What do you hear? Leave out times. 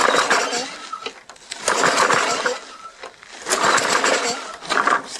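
Briggs & Stratton lawnmower engine running on a cold start after having been seized.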